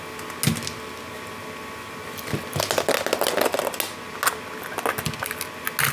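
Hollow plastic toy egg halves clicking and clattering as they are handled and knocked against each other: one clatter about a second in, a quick run of clicks near the middle, then a few single clicks.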